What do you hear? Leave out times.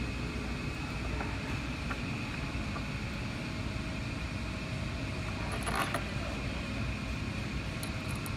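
Metal tools and hardware clinking as a bolt with a washer is fitted into a plastic housing and turned with a nut driver.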